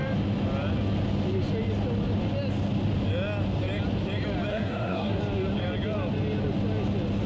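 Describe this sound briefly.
Steady drone of a jump plane's engines heard inside the cabin in flight, with people's voices talking over it.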